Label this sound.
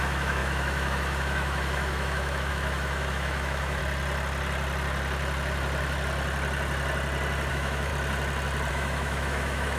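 tractor engine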